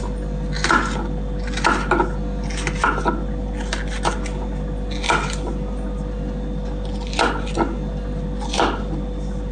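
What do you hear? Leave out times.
Kitchen knife chopping yellow sweet pepper on a wooden chopping board.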